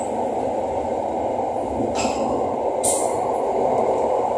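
Steady running noise inside an SRT Light Red Line electric commuter train moving along its elevated track, with two brief hisses about two and three seconds in.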